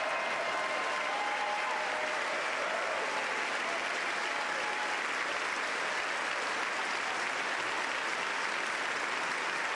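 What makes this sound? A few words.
applause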